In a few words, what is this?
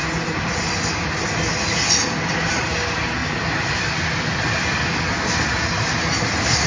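freight train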